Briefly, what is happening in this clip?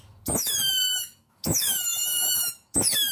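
Otter calling to its companions.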